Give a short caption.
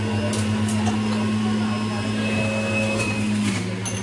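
Café ambience at an espresso machine.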